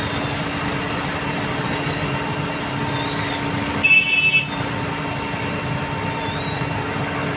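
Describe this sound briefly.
Heavy diesel engine of a mobile hydraulic crane running steadily with a constant drone.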